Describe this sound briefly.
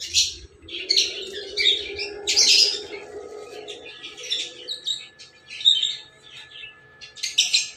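Birds chirping in quick, irregular bursts, with a faint steady hum underneath.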